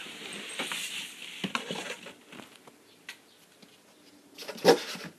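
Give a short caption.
Kitten scrabbling around inside a cardboard box, its claws scratching and rustling the cardboard.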